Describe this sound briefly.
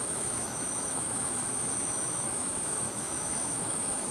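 Steady outdoor background noise with insects calling.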